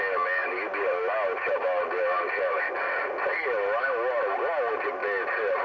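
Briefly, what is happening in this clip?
Distorted, hard-to-follow voices coming through the speaker of an HR2510 radio transceiver over band hiss.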